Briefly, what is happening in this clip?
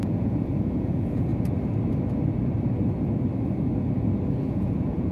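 Jet airliner cabin noise during the approach to landing: the steady low rumble of the turbofan engines and airflow heard from inside the cabin, with a faint steady hum over it.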